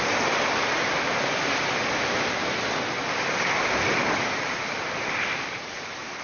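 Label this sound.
surf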